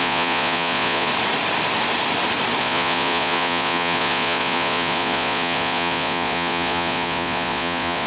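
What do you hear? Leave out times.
Water falling over an icicle-covered stone weir into a stream.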